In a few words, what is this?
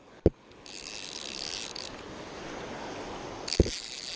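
fishing reel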